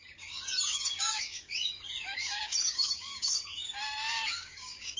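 Several birds chirping and calling in quick, overlapping phrases, with a longer, fuller call about four seconds in.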